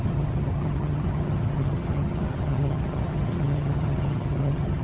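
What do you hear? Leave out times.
Volvo bus driving along at a steady pace, its engine a constant low drone under road noise.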